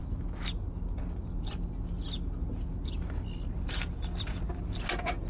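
A small bird chirps a few times, thin and high, over a steady low hum. Scattered light clicks and knocks run through it, with one sharp knock about four and a half seconds in.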